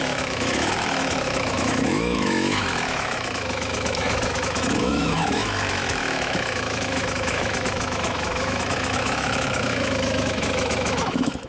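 Kawasaki KX125's 125cc single-cylinder two-stroke engine running at low revs as the dirt bike crawls over rocks, with two brief blips of throttle, about two and five seconds in. The engine cuts off near the end.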